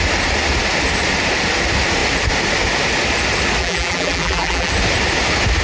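Waterfall stream rushing over rocks: a steady hiss of running water, with one brief low bump about halfway through.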